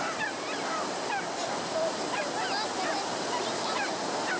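Steady rush of ocean surf breaking on the beach, with scattered short high-pitched cries over it.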